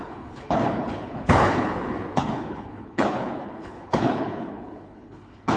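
Padel rally: about seven sharp pops of rackets striking the ball and the ball bouncing, roughly one a second. Each pop rings out in the long echo of a large indoor hall.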